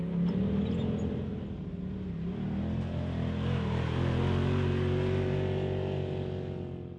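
Side-by-side UTV engines, one a Polaris RZR, revving and accelerating past on a dirt road, the pitch rising and falling as they drive by and away. The sound fades out shortly before the end.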